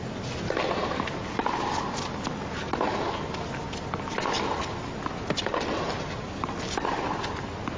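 Tennis ball being hit back and forth in a baseline rally on a hard court: sharp pops of racket strikes about every one and a half seconds, with fainter ticks of the ball bouncing between them.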